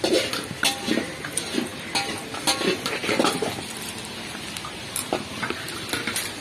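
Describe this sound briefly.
Fingers mixing rice and small-snail curry on a steel plate and eating it: scattered small clicks, scrapes and clinks at an irregular pace, with short mouth sounds.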